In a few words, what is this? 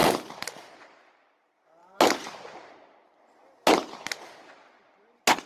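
handgun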